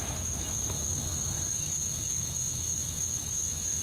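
Insects buzzing at one steady high pitch, with a faint low rumble underneath.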